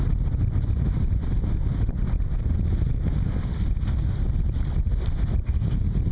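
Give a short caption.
Wind buffeting the microphone on an open boat.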